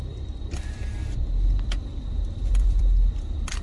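Low rumble of a car's engine and tyres heard from inside the cabin as it creeps through a snowy parking lot, briefly louder about three seconds in, with a short hiss about a second in and a few light clicks.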